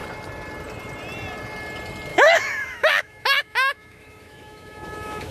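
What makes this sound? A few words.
car horn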